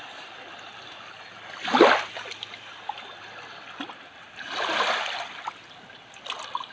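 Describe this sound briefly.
Small waves lapping and washing over sand and pebbles at the water's edge.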